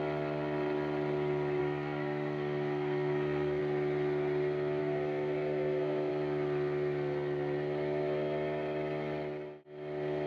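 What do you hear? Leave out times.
Motorboat engine running steadily under way, an even drone.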